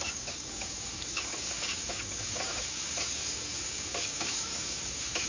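Cubed ridge gourd sizzling as it fries in oil in a frying pan, stirred with a spatula that scrapes and taps against the pan in small irregular strokes over a steady hiss.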